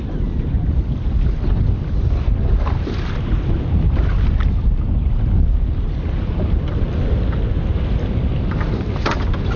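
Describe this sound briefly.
Strong wind buffeting the microphone over rough open water.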